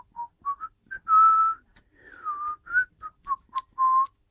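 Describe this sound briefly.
A man whistling a tune.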